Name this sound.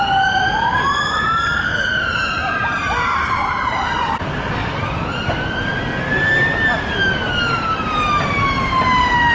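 siren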